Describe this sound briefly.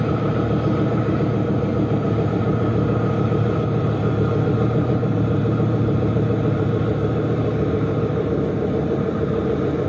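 Ship's diesel engines of the passenger vessel Barcelona III-A running while it moves past under way: a steady, deep drone with a fast, even throb.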